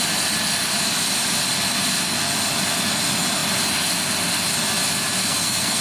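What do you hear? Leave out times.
Eurocopter AS 365 Dauphin helicopter running on the ground with its main rotor turning: a steady turbine whine with high, even tones over the rush of the rotor, holding at one level.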